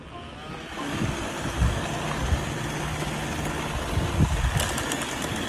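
Several robot vacuums running together, their suction motors and brushes whirring steadily; the noise swells up about half a second in as they get going, with a few sharp clicks near the end.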